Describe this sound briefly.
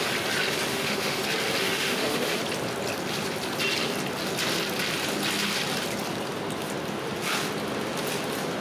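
Cashews deep-frying in a large kadai of hot oil, a steady sizzle with a few sharp pops and crackles.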